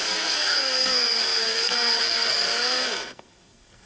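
Power driver's motor running steadily for about three seconds as it drives a screw into the bottom of a plastic soda bottle, then a brief second burst near the end.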